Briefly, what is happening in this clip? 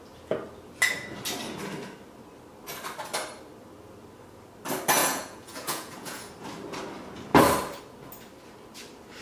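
Blender jar knocking and clinking against glass tumblers as thick strawberry puree is poured out of it: a string of irregular knocks, one with a short glassy ring.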